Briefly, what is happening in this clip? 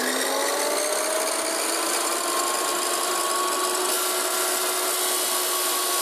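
Abrasive chop saw (metal cut-off saw) running and cutting through a steel coil spring, a continuous grinding whine.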